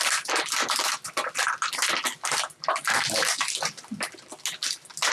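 Plastic blind-bag packaging being crinkled and torn open by hand, a dense run of irregular crackles.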